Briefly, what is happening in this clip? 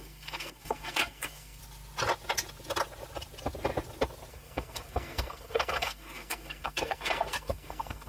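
Screws being taken out of a plastic projector casing by hand: irregular small clicks, taps and scrapes of a screwdriver and fingers on the plastic, over a faint steady low hum.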